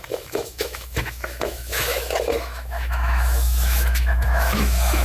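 Handling noise from a phone being moved around: a run of light knocks and rustles, then from about three seconds in a steady low rumble with a hiss.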